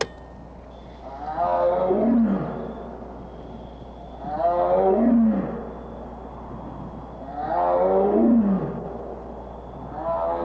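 Recorded tiger calls played back through a loudspeaker: four long calls about three seconds apart, each falling in pitch. A single sharp click comes just before the first.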